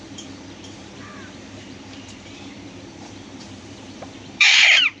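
An Alexandrine parakeet gives a single loud, harsh squawk lasting about half a second, near the end; before it there are only a few faint chirps over a steady low background hum.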